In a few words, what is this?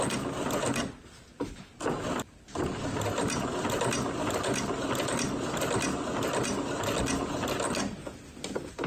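sewing machine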